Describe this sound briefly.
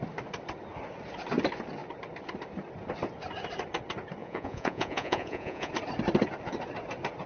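Irregular knocks and clatter of particle-board panels being handled and fitted together.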